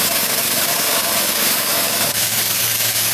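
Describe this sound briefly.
A diesel engine runs steadily, driving a portable wheat and rice thresher, with a loud, even mechanical noise and no change in speed.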